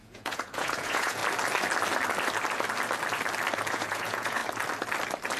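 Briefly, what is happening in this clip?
Audience applauding in a hall.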